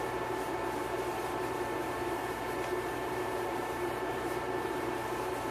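Steady hum with several fixed tones and an even hiss, with a few faint soft rustles of a makeup remover cloth wiped over the face.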